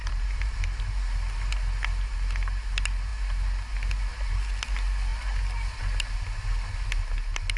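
Jeep driving through floodwater, heard on a camera mounted on the vehicle as a steady low rumble, with sharp clicks scattered irregularly through it.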